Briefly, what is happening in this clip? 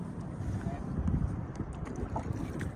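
Kayak paddle strokes splashing and dripping in lake water, with wind buffeting the microphone.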